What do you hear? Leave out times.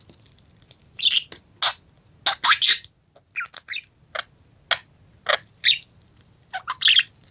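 Pet budgerigar giving short, high chirps in scattered clusters, with quiet gaps between them.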